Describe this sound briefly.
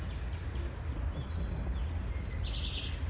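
A low steady rumble of wind on the microphone.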